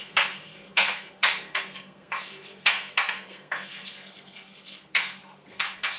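Chalk writing on a blackboard: an irregular run of sharp chalk taps and short strokes as letters are written, fainter for about a second past the middle.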